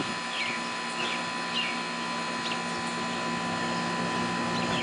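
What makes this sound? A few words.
bird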